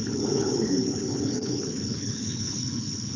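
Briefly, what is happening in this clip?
Jungle ambience: insects chirring steadily at a high pitch over a dense low background, with a few short bird chirps. It starts suddenly.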